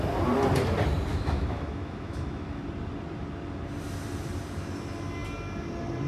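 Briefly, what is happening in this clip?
Inside a 1992 Tube Stock underground carriage.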